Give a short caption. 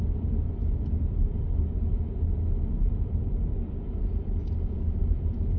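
Car driving, with a steady low rumble of engine and road noise heard from inside the cabin.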